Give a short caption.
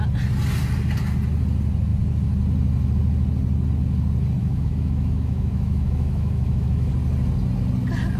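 Toyota Land Cruiser engine running steadily as the vehicle drives through deep floodwater, heard from inside the cabin.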